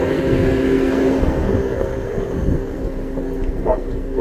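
Steady hum of an idling car, holding a few even tones without change.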